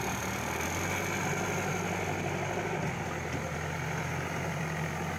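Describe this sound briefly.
Escorts Digmax backhoe loader's diesel engine running steadily while the front loader bucket levels soil, its note swelling and easing with the work.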